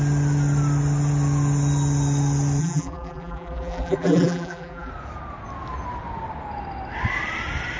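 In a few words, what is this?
siren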